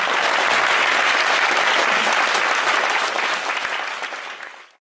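Audience applauding. The applause fades out and goes silent near the end.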